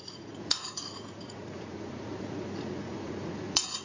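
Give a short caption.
Metal spoon clinking and scraping against china plates while fried bacon cracklings are scooped and spooned out.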